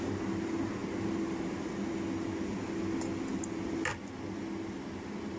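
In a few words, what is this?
fan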